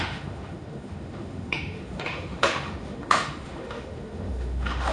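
Scissors snipping through a thin plastic PET bottle: about six short, sharp snips at irregular intervals. A low steady hum starts near the end.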